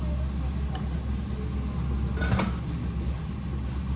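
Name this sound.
spoon and bowl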